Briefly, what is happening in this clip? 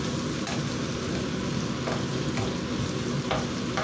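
Garlic and onion sizzling in hot oil in a frying pan with browned chicken pieces as they are sautéed and stirred with a metal spatula.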